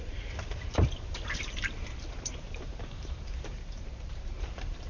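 A bluegill is pulled up out of an ice-fishing hole. There is a single sharp knock about a second in, then splashing and dripping water.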